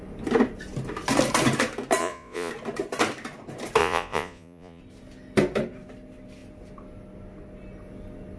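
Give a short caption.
Pull-cord mini chopper whirring and rattling as its cord is yanked again and again, spinning the blades through garlic in the small plastic bowl.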